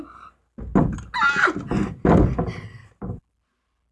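Thumps, knocks and clatter of a metal-framed chair banging about close to the microphone as someone wriggles in it. The sound cuts off abruptly about three and a half seconds in.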